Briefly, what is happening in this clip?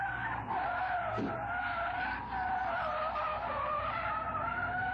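Car tyres squealing as the cars skid and slide.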